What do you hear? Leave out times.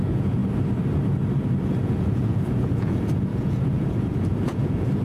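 Steady airliner cabin noise inside an Airbus A350-900 descending toward landing: an even low rumble of airflow and its Rolls-Royce Trent XWB engines, with a faint steady high tone.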